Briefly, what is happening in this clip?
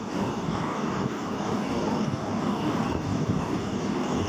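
Passenger train running along the track, heard from inside the carriage: a loud, steady rumble and rattle of wheels on rail.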